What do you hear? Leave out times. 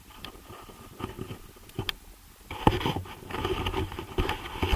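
Close rustling and scraping of clothing and harness being handled right at the camera, with many small scratchy knocks.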